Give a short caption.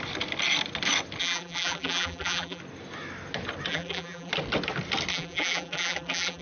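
Small hand ratchet with an extension clicking its pawl as it turns the bolts that hold the Toyota Safety Sense (TSS) sensor mount on the grille.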